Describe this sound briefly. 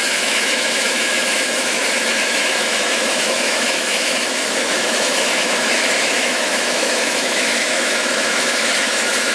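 Eurocopter EC135 air-ambulance helicopter running on the ground with its rotor turning.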